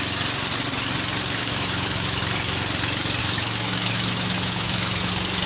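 Small engine of a motorised river raft running steadily at a low, even speed, with a fast regular chugging, over a steady hiss of water.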